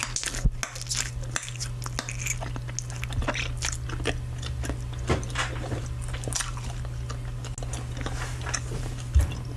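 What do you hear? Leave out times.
Bubble gum being chewed and smacked right at the microphone, with frequent sharp wet clicks and pops as bubbles are blown. A steady low hum runs underneath.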